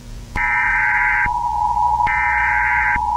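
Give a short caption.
Emergency alert broadcast tones.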